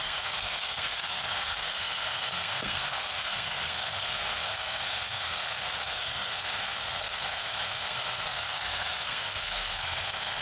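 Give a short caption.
Tomatoes and onions sizzling as they sauté in hot oil in a pan, a steady frying hiss while they are stirred with a wooden spatula.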